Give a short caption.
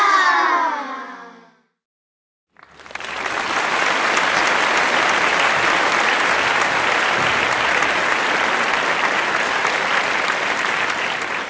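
A short falling, wavering sound of several pitches.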